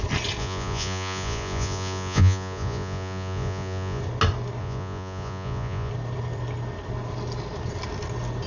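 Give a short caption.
Egg cooking in a square tamagoyaki pan: sizzling and a silicone spatula scraping and stirring, broken by several sharp knocks of the pan and utensils.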